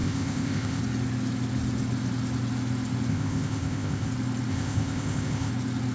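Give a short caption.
A steady low mechanical hum, unchanging throughout, over a faint sizzle of chicken livers simmering in sauce in a stainless steel pan.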